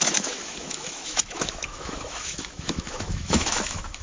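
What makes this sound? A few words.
ice breaking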